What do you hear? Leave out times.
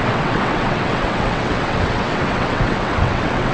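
Surf from waves breaking on a beach, a loud steady wash, with wind rumbling on the microphone.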